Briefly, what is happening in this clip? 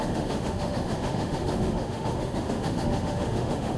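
Steam-hauled train running steadily, heard from aboard: the carriage wheels clatter over the rails with a fast, even rhythm.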